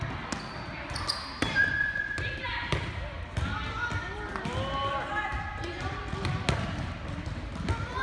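Volleyballs being hit and bouncing on a gym floor: irregular sharp smacks and thuds, with several voices talking in the background.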